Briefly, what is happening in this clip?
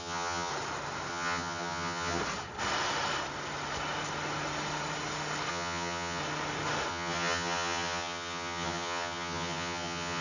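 Fiber laser cutting machine cutting 3 mm stainless steel sheet: a steady loud hiss from the cutting head and the spark stream.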